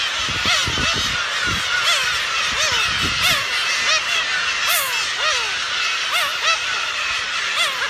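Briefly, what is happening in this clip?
A large breeding colony of gulls calling all at once: a dense chorus of many overlapping cries, each sliding up and down in pitch.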